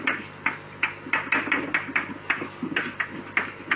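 Writing on a lecture board: a run of short, faint taps and clicks, three or four a second and unevenly spaced.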